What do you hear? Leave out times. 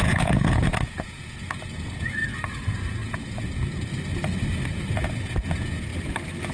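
Kiddie roller coaster car rolling along its track.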